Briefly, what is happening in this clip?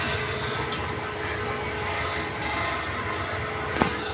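Passenger train rolling slowly along a station platform, heard from inside the carriage.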